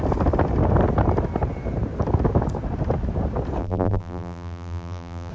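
Wind buffeting the microphone from riding in an open convertible car, with a rough, uneven rumble of air and road noise. About three and a half seconds in it drops abruptly to a faint low hum.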